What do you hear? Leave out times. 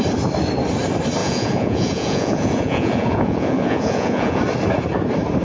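C6 Tunnelbana metro car running on its track, heard from inside: a steady rumble of wheels on rails.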